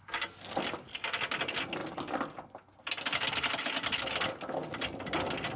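Steel tie-down chain rattling as it is pulled and dragged across a wooden trailer deck: a rapid clatter of links in two long runs, with a short break about three seconds in.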